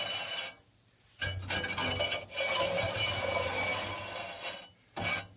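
Steel scraping rod dragged across the top of an outdoor wood boiler's heat exchanger, scraping off soot and ash deposits, with the metal box ringing as it scrapes. One short stroke, a pause, a long stroke of about three seconds, and a brief scrape near the end.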